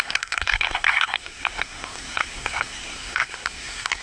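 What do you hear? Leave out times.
Water splashing and slapping against a waterproof action camera held at the surface by a swimmer: an irregular run of sharp splashes and clicks. Faint voices of other bathers underneath.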